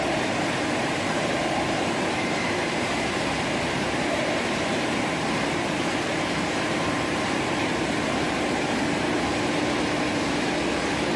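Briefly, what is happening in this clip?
Spray sterilizer tunnel running on a bottling line: a steady, loud rush of machine and spray noise with a constant low hum and no breaks.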